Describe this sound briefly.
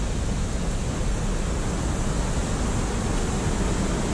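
Waterfall and rocky mountain stream rushing, a dense, even sound of falling water.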